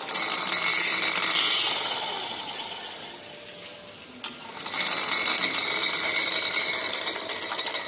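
Weft feeder (accumulator) of a rapier loom running: a mechanical whir made of a fast, even rattle with a thin whine over it. It swells, eases off, gives one sharp click about four seconds in, then runs steadily again.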